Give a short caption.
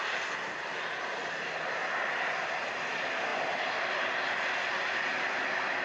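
Antonov An-70's four Progress D-27 propfan engines, with contra-rotating propellers, running loud and steady while the aircraft taxis.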